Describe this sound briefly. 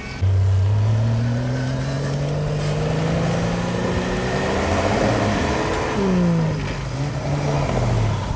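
A 4x4's engine revving hard as the vehicle tries to drive out of deep snow with its wheels spinning.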